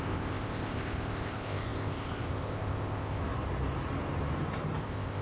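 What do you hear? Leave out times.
Steady road traffic noise, a low rumble of passing vehicles.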